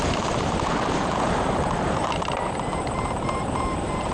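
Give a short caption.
Airflow rushing and buffeting over the microphone of a camera mounted on a hang glider in flight.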